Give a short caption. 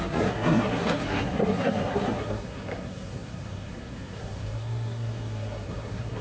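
Komatsu wheeled excavator's diesel engine running steadily.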